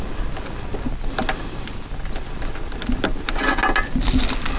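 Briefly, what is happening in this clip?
Hands and tools working at a mower engine while changing its spark plugs.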